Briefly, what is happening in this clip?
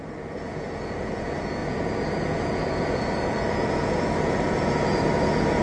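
Heavy machinery running steadily.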